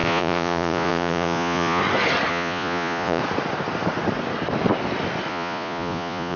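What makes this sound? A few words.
road traffic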